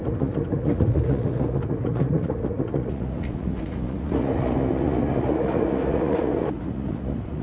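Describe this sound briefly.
Passenger train running noise heard inside a sleeper car: a steady low rumble with occasional sharp clicks from the wheels and car.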